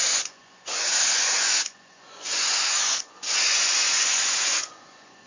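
Airbrush spraying white paint in five short bursts of hissing air and paint, with brief pauses between them.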